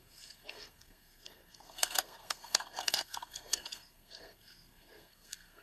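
Small sharp clicks and scrapes of metal lens parts being handled and worked during disassembly of a Micro-Nikkor 55mm f/2.8 lens, with a quick flurry of clicks about one and a half seconds in and softer scuffing around it.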